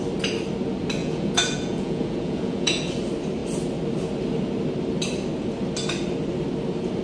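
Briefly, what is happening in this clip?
Spoons and forks clinking against plates and bowls as two people eat: scattered light clinks.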